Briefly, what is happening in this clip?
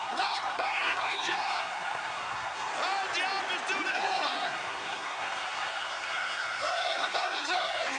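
Basketball arena game sound: steady crowd noise with sneakers squeaking in short chirps on the hardwood court and a ball bouncing.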